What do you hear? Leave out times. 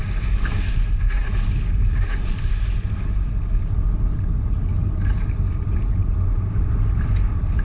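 Heavy wind rumble on an action camera's microphone, mixed with rushing water, as a wingfoil board flies on its foil.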